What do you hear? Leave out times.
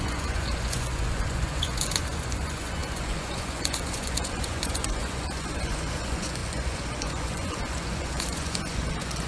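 Chicken-and-leek yakitori skewers sizzling on a small charcoal grill, with many small crackles and pops scattered through a steady hiss.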